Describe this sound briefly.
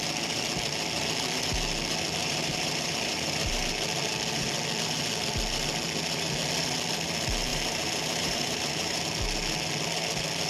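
Small electric motor driving a 3D-printed plastic gearbox and front-axle differential, giving a steady whirring gear noise.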